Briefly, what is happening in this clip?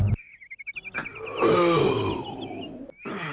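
Birds chirping in rapid, repeated short calls.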